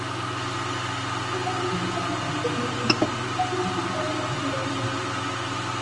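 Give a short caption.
Creality Ender 3D printer's cooling fans humming steadily.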